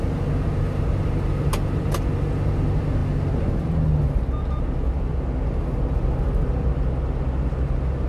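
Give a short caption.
A one-ton truck driving at highway speed, heard from the cab: a steady engine drone with continuous tyre and road rumble.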